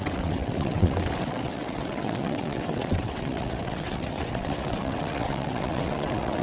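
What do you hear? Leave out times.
Heavy rain falling on a city street, mixed with a steady low rumble of traffic.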